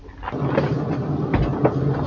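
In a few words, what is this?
plastic bag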